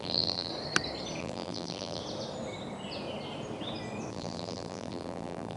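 Wild songbirds singing in varied high phrases and quick trills over steady background noise, with one sharp click about a second in.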